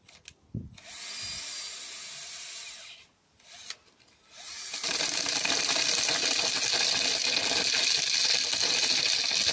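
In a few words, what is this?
corn sheller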